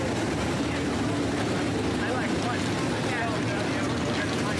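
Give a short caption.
A field of dirt-track modified race cars running laps, the loud, continuous sound of many engines overlapping, their pitches rising and falling as cars lift and accelerate through the turns.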